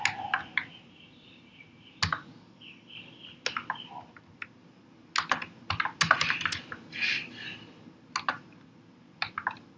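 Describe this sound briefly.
Typing on a computer keyboard: quick runs of key clicks in short bursts, with brief pauses between them.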